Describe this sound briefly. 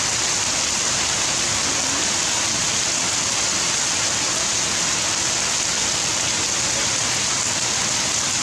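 Heavy rain pouring steadily, splashing on puddled concrete and wet ground.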